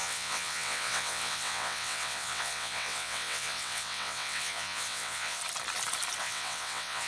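Turmeric-marinated chicken pieces shallow-frying in hot oil in a wok: a steady sizzle with fine, continuous crackling.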